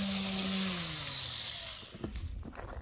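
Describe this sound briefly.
A motor engine passing by: a steady engine tone with hiss that swells.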